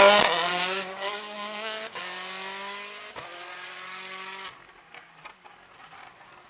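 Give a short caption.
Rally cars at full throttle on a tarmac stage.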